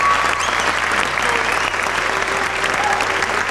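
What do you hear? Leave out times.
Audience applauding, the clapping slowly thinning out.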